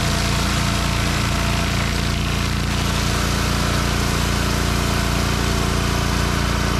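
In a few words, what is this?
pressure washer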